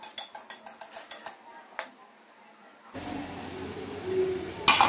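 Metal slotted spatula clicking and scraping against an aluminium karahi as a ring samosa is turned in hot oil, a quick run of light clicks over the first two seconds. The oil's frying sizzle comes up about three seconds in.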